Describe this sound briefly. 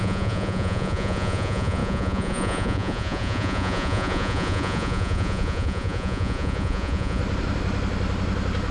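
Suzuki V-Strom 650's V-twin engine running steadily at low revs while the motorcycle rolls slowly.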